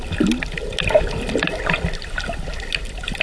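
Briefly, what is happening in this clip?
Underwater sound picked up by a submerged camera over a coral reef: muffled water movement with many small scattered clicks and crackles.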